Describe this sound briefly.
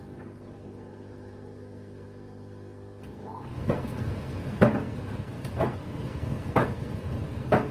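Indesit IDC8T3 condenser tumble dryer running with a steady motor and drum hum and occasional sharp knocks.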